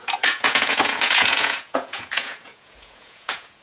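Hard plastic clattering and clicking as the top cover of a Xiaomi Mi robot vacuum is lifted off the body and set down: a dense burst of sharp clicks for about a second and a half, then a couple of lone clicks.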